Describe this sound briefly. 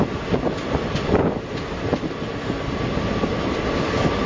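Two passenger trains passing each other at speed on adjacent tracks, heard from an open door of one: a loud steady rumble of wheels and coaches with rapid clicks of wheels over rail joints.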